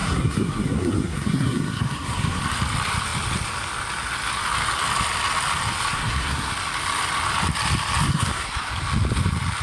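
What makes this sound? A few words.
fertilizer spreader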